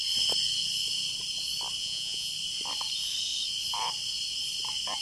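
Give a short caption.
Steady high chirring of a crickets' chorus, unbroken throughout.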